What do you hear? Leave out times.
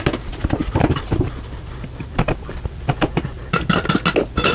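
A motorcycle front tire being worked onto its metal wheel rim by hand. Irregular clicks and knocks against the rim.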